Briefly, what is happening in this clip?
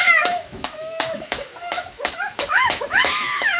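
Repeated high-pitched, wavering cries: about five drawn-out calls whose pitch rises and falls.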